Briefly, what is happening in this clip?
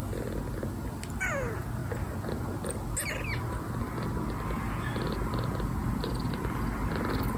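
Two-week-old kitten purring steadily, a soft continuous rumble, as it lies milk-drunk and relaxed.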